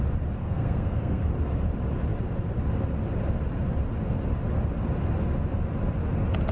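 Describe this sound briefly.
Steady low rumble of engine and tyre noise inside a bus cruising on a highway.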